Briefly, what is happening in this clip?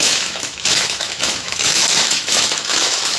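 Plastic bag of shoestring potato sticks (batata palha) crinkling and rustling as it is handled, in irregular bursts.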